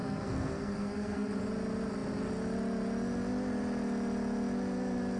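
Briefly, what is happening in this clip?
FPV quadcopter's motors and propellers buzzing, heard up close through the onboard camera. The pitch holds steady.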